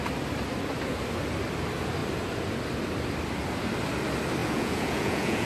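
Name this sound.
waterfall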